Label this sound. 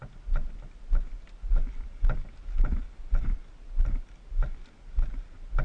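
footsteps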